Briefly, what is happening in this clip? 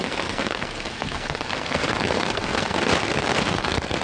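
Steady rain falling, its drops ticking densely on surfaces around the campsite.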